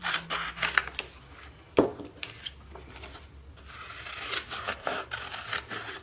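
A sticker sheet being trimmed: paper cutting and rustling, with irregular scraping and small clicks, the sharpest click about two seconds in.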